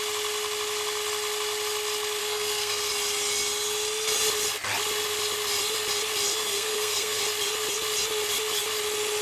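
Sliding mitre saw running at full speed with a steady whine while its blade makes repeated shallow cuts into an ash board to waste out a notch, with one brief knock about four and a half seconds in.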